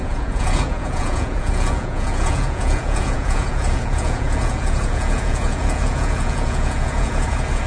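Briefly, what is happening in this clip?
Diesel engine idling steadily.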